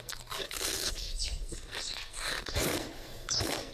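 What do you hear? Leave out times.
Teeth biting into and crunching a frozen homemade ice pop.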